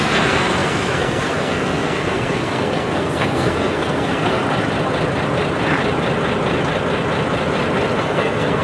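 Steady motor-vehicle noise: a small car drives past close by at the start, and truck engines run on behind it.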